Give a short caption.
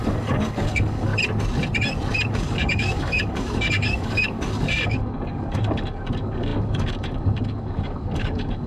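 Narrow-gauge Bagnall 0-4-0 saddle tank steam locomotive on the move.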